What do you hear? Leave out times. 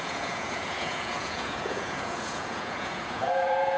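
LNER Peppercorn A1 Pacific 60163 Tornado running slowly with a steady hiss of steam and running noise.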